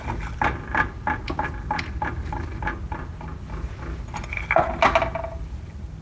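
Small clicks and taps of diced butternut squash and carrot pieces being scooped off a paper plate and dropped onto a food dehydrator tray, with a louder knock and a short ring about five seconds in.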